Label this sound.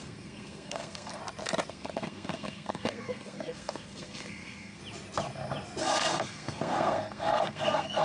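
pencil box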